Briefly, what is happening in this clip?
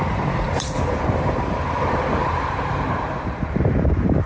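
Two golf tee shots.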